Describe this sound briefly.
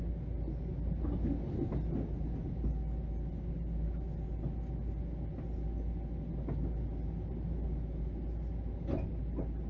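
Interior ride noise of an LIRR Bombardier M7 electric multiple-unit railcar: a steady low rumble with faint steady tones over it and occasional sharp clicks scattered through it.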